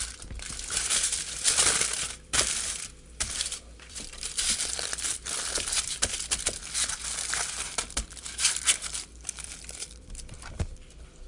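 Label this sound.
aluminium foil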